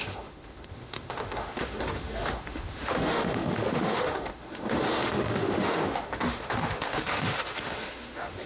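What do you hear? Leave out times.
Skateboard riding a mini ramp: wheels rolling back and forth on the ramp surface, with many sharp clacks of trucks and board hitting the coping and deck.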